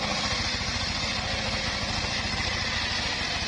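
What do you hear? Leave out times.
Homemade engine-driven circular sawmill running steadily while sawing teak.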